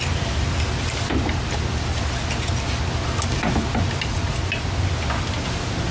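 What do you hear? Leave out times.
Scattered metal clicks and knocks from a Rochester Monojet carburetor being handled and turned over by hand during reassembly, its parts and linkage tapping and clinking, over a steady low hum.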